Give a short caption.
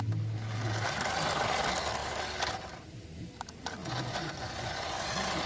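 Small electric motor of a toy car buzzing and whirring as it drives, getting louder and softer.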